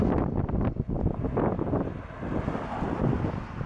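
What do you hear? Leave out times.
A car passes close by.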